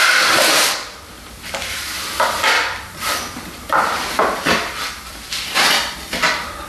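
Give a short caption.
Steel taping knives scraping along a shower threshold's inside corner, pressing reinforcing fabric into wet liquid waterproofing membrane. The scraping comes in uneven strokes.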